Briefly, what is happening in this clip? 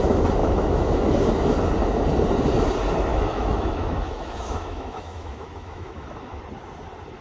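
Amtrak passenger train passing a station platform.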